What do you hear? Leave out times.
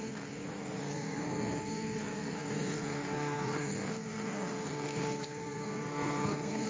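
Brush cutter with 2.2 mm nylon trimmer line, its small engine running steadily at high speed while the spinning line cuts through grass, with a high hiss over the engine note.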